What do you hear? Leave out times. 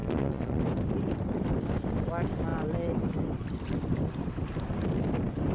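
Steady wind buffeting the microphone, mixed with the wash of surf breaking on a pebbly beach.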